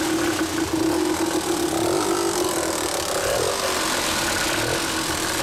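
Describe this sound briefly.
Two-stroke dirt bike engines running steadily at low speed, among them a Kawasaki KDX125 with an RSV expansion chamber.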